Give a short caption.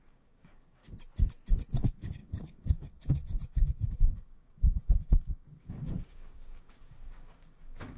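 Hair-cutting scissors snipping close to a furry microphone cover, in several quick runs of crisp snips. Low rustling thumps come from the fur being handled right at the microphone.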